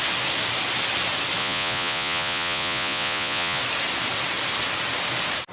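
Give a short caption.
Water of a small woodland stream running over stones.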